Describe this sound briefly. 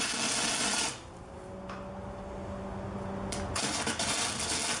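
MIG welding arc crackling on steel square tubing.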